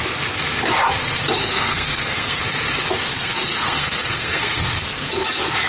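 Sliced ivy gourd sizzling in hot oil in a non-stick pan as it is stirred with a metal spatula, which scrapes against the pan a few times, loudest about five and a half seconds in. The gourd is being sautéed in oil alone, before any water is added.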